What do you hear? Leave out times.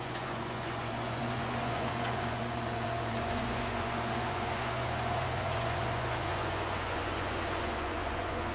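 Garage door opener running as the sectional door rolls up.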